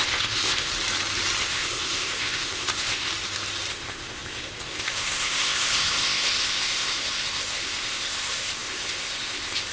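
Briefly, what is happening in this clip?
Prawns and chopped garlic sizzling in hot oil in a small steel frying pan, stirred with a spatula, with a few sharp clicks from the spatula against the pan.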